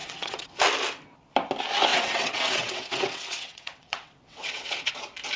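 Loose pon mineral grains in a plastic tub and pot, scooped with a plastic scoop and poured, making a gritty rattling in three loud bursts with short pauses between them. Described as so loud it drowns out talking.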